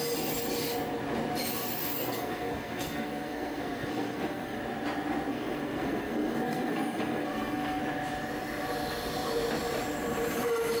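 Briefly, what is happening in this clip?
Train running on the rails from inside the passenger car: a steady rumble with wheels squealing against the rails as high tones that swell and fade.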